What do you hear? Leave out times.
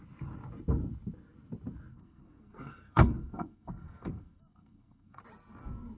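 Footsteps rustling through dry leaves and a few knocks.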